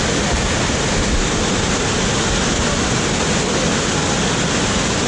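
River water rushing steadily over a low weir and through boulders, a continuous even white-water noise.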